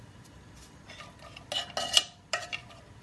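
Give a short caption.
A black plastic ladle stirring pumpkin pieces and cooked cowpeas in a non-stick pot, with a few short scrapes and knocks against the pot.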